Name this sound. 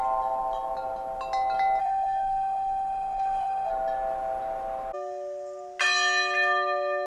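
wind chime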